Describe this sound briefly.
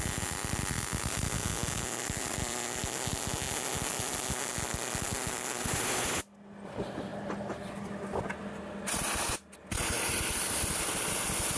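MIG welder arc running as a steel hinge bracket is welded to a furnace lid. There are two short welds.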